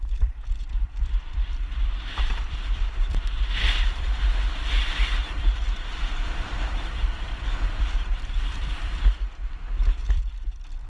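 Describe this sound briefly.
Heavy wind buffeting on the microphone and tyre noise on a loose dirt trail during a fast downhill mountain-bike descent, with the bike rattling and knocking over bumps.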